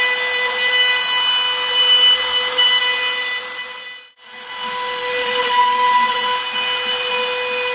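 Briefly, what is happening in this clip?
Makita trim router, the spindle of a CNC machine, running at high speed with a steady high whine while its bit cuts slots into plywood.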